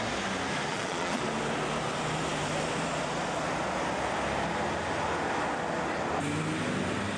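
City street traffic: cars and trams passing, heard as a steady rush of road noise. A rising tone from an accelerating vehicle comes near the start and again about six seconds in, where the sound changes abruptly with a cut.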